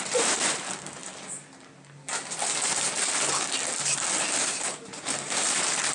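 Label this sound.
plastic wrap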